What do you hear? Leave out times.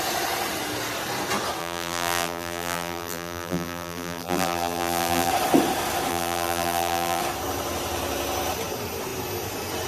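Plastic pipe extruder running steadily, with a motor whine that comes and goes.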